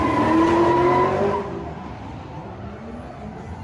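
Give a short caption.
Two high-powered cars drifting past one after the other, their engines revving hard up and down with tyre squeal.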